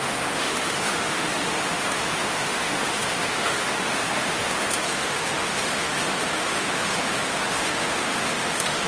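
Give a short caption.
Steady rain falling, an even hiss of many drops, with a few single louder drop ticks standing out now and then.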